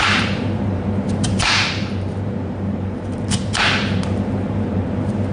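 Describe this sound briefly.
Knife cutting through raw sweet potato and hitting the cutting board.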